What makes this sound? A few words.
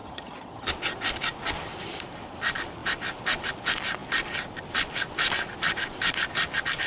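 ferro rod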